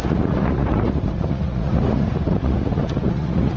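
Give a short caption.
A 2017 Polaris RZR 900S side-by-side's twin-cylinder engine revving up and down while driving a muddy dirt trail.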